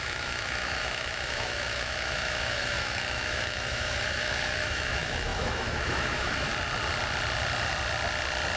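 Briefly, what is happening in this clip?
Cordless Worx Hydroshot pressure washer running steadily.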